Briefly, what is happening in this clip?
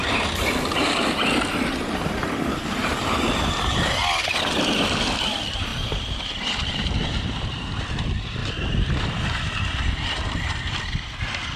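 Electric RC trucks driving on dirt, their brushless motors whining up and down in pitch as they speed up and slow down, under a steady low rumble.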